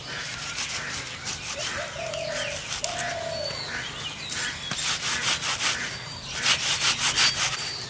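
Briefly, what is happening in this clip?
Outdoor ambience of small birds giving short repeated chirps in little groups.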